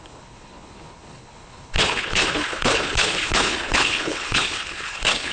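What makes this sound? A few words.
rifle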